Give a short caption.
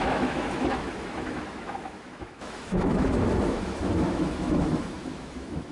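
Two rolls of thunder over steady rain.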